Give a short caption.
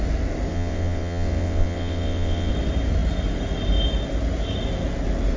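Steady low background rumble and hiss.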